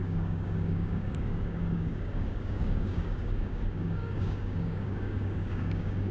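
A bus's engine and road noise heard from inside the cabin while it drives, a steady low drone.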